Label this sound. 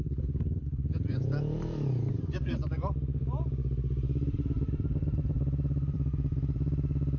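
ATV engine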